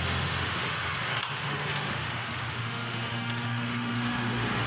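A steady running engine: a loud hiss with a low hum that shifts in pitch a couple of times. A few light clicks come through it as the wires are handled.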